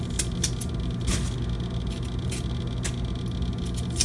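A potato being peeled by hand: short scraping strokes of the blade across the skin at an irregular pace, over a steady low hum.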